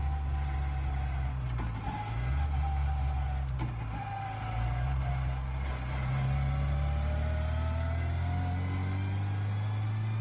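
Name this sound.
car gearbox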